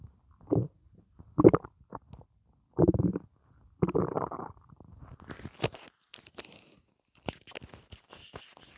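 Hungry human stomach gurgling and rumbling in irregular watery bursts, the loudest in the first few seconds, then fainter quick clicks and crackles. The stomach is empty of food, holding only water.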